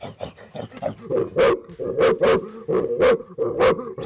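A man imitating the deep barks of a big St. Bernard dog with his voice, into a plastic bucket held to his mouth: a run of woofs, with five loud ones in the second half.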